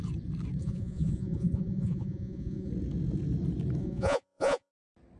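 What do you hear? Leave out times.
A dog chewing and crunching on something: many short crisp crunches over a steady low rumble.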